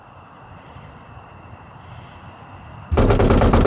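Rapid knocking of knuckles on a wooden front door: a fast, loud run of raps, about ten a second, starting about three seconds in after quiet room tone.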